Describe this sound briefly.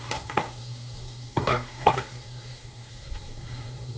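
A utensil and dishes clinking as cooked greens are moved from a glass bowl into a plastic food container.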